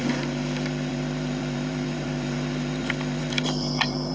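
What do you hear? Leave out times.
Steady low electrical hum, with scattered sharp light clicks and two brief hisses.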